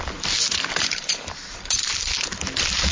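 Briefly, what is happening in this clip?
Pine bark crunching and scraping under a tree climber's gloves, rope and boots while he climbs the trunk: an irregular run of sharp cracks and scrapes.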